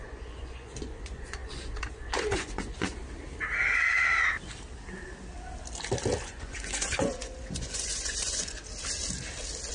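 A chicken calls once, loudly, for about a second, roughly three seconds in. A few sharp knocks are heard around it.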